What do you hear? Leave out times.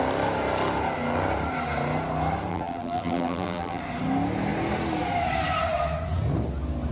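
Muscle cars doing donuts: their engines rev up and fall back again and again while the tires squeal and skid on the pavement.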